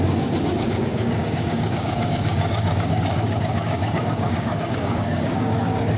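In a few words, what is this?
diesel locomotive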